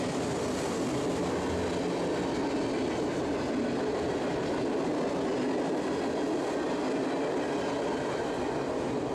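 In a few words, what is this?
freight train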